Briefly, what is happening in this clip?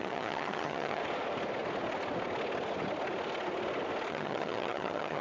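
Class 25 diesel locomotive's Sulzer six-cylinder engine working under power at speed, heard from the cab window with wind rushing past the microphone: a loud, steady noise.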